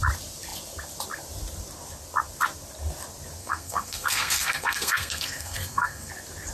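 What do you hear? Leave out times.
Mallards and pigeons pecking and picking at bread on grassy ground right beside the microphone.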